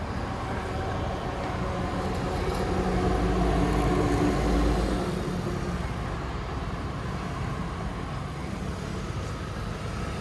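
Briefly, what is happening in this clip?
Street traffic at an intersection: scooter and car engines passing, with a heavier vehicle's low rumble.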